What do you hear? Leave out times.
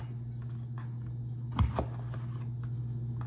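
Manual push-down vegetable chopper pressed down again and again, forcing halved tomatoes through its blade grid.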